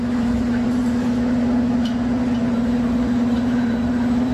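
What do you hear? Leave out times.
A machine running with a steady hum of one constant pitch, over a hiss, with a faint click or two.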